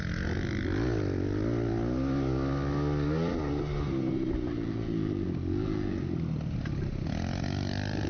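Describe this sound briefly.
Kawasaki KLX pit bike's four-stroke single-cylinder engine on a trail ride, revving up and down again and again as the rider throttles on and off through gear changes and turns.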